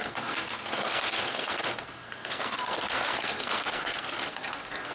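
Crumpled packing paper crinkling and rustling as a Siamese cat moves about in it inside a cardboard box, in two spells with a short lull about two seconds in.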